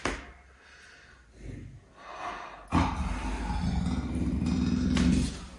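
A big cat growling low and deep, starting about halfway in and lasting about two and a half seconds, with faint knocks before it. The two cats are growling at each other.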